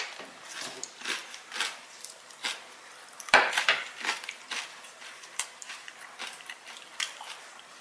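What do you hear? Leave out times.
Eating at a table: a foil-lidded cream cheese portion cup opened, a butter knife scraping cream cheese onto toasted crusty bread, and crunchy bites, with many small clicks of knife and dishes.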